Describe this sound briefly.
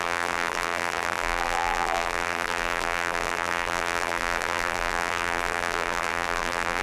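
Large concert audience applauding: steady, dense clapping from many hands, a sustained ovation.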